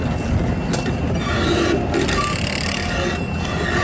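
Diesel engine of a heavy construction machine, a large rock saw, running steadily as the machine moves slowly off, with irregular mechanical clatter over a low rumble.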